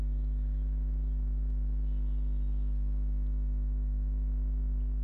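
Steady low electrical mains hum with a stack of evenly spaced overtones.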